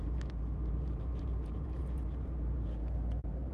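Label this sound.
hum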